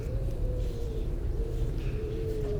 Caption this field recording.
grey seals soundscape ... generally females and pups ... area of salt marsh where the grey seals come to give birth oct - dec ... parabolic ... bird calls ... pied wagtail ... dunnock ... crow ... pipit ... redshank ... starling ... curlew ... all sorts of background noise ...